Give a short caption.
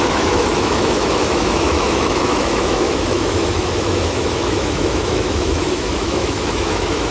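Christ Genius Vitesse C160 rollover car wash gantry at work during its wash cycle: a steady, even machine noise without pauses or sudden changes.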